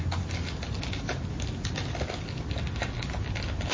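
Small plastic seal packets being opened and handled: a run of light crinkles and ticks, with one sharper click near the end.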